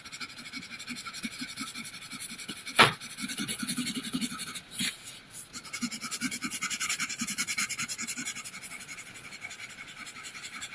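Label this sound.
colored pencil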